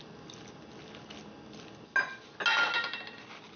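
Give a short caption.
Wooden spoon scraping marinated chicken pieces out of a stainless steel bowl into a skillet, with a few soft knocks.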